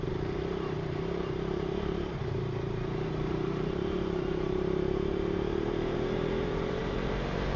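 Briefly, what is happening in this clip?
Motorcycle engine running steadily at road speed, heard from on the bike.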